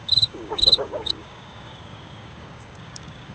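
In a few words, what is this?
cricket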